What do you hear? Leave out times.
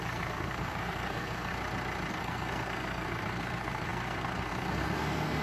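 Escorts Digmax II backhoe loader's diesel engine running steadily as the machine moves about.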